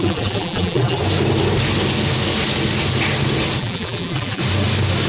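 Water with crushed ginger boiling hard in a steel pot: a steady bubbling hiss, with a low steady hum underneath.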